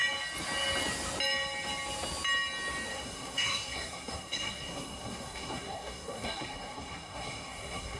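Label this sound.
steam locomotive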